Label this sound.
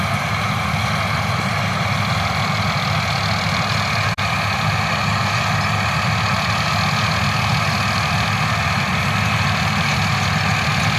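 combine harvester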